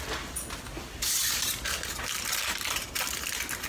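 Aluminium foil crinkling as it is handled: quiet at first, then a dense burst of crackling a little after a second in, followed by bouts of sharp crackles.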